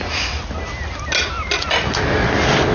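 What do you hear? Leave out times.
Scattered clinks of cutlery against plates and glasses at a dinner table.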